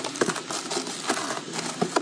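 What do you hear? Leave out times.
Plastic-wrapped packs of tissues and wipes crinkling and rustling as they are handled and stacked on a shelf, with many small taps and clicks.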